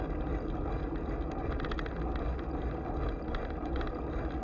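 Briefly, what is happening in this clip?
Bicycle riding noise picked up by a GoPro: steady wind rumble on the microphone with the bike's running noise.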